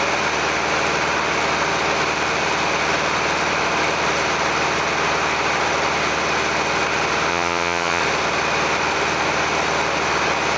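An engine or machine running steadily, with an even hum and hiss that fade out right at the end.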